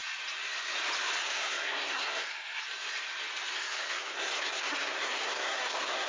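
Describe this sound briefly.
Freight cars rolling past, steel wheels clacking over the rail joints.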